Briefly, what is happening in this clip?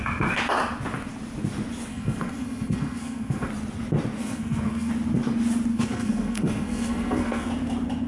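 Inside an ER2K electric multiple-unit car: a steady low hum from the train's equipment with scattered clicks and knocks.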